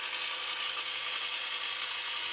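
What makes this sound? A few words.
jigsaw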